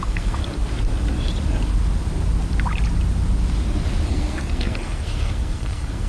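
A few faint, scattered small clicks and ticks of hands working a hook out of a kokanee salmon's mouth, over a steady low rumble.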